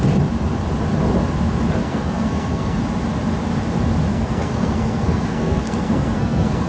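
Class 345 electric train running along the line, heard from inside the passenger saloon: a steady low rumble with a faint steady high tone above it.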